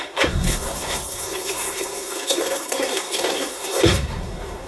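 Water running from a kitchen tap for about three and a half seconds, starting with a knock about half a second in and cut off with another knock a little after 4 s.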